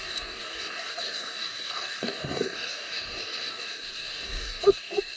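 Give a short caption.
Underwater ambience picked up by a GoPro Hero10 in shallow sea water: a steady hiss and crackle of moving water. There are a few brief knocks.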